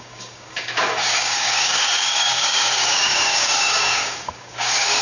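Electric carving knife running in two bursts as it slices a roast turkey: a run of about three seconds, a short stop, then a second run. Its whine climbs at each start and then drops slowly while it cuts.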